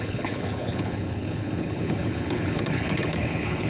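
A small engine running steadily, with a few light clicks about three seconds in.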